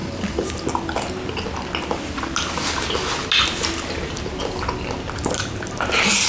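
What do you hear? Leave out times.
Close-up wet chewing, sucking and lip-smacking of saucy squid head and tentacles, a run of small wet clicks and smacks.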